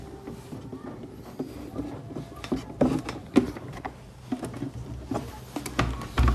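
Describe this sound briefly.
Handling noise as a patient monitor and its power cable are moved about on the bench: scattered clicks and knocks.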